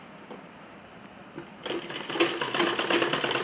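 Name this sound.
sewing machine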